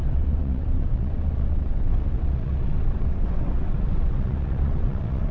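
Car ferry's engines running with a loud, steady low rumble.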